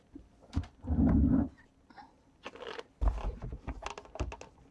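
Close rustling and soft bumps from a long-haired mother cat shifting in a fleece bed right against the microphone. The loudest rustle comes about a second in and another near three seconds, with scattered small clicks between.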